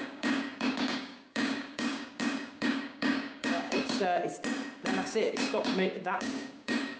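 Hand hammer striking a red-hot grade 5 titanium bar on a steel anvil, about two to three blows a second, each blow followed by a short ringing tone from the anvil.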